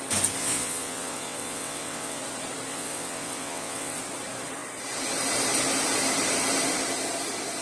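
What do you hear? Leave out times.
Steady machine hum in a metal shop, with a few sharp metal clinks from tools on steel while a heavy workpiece is clamped up on a boring mill table.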